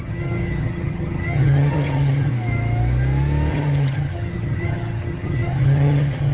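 Car's four-cylinder engine heard from inside the cabin, held above idle with the revs slowly rising and falling several times. At these revs it runs smoothly, which the owner calls healthy.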